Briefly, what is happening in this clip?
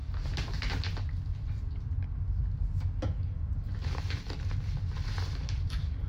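Fabric suitcase and the things in it being handled: rustling of cloth and plastic with a few sharp clicks, over a steady low rumble.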